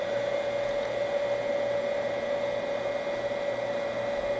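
Steady whir of a power supply's cooling fan, with a constant mid-pitched hum running through it.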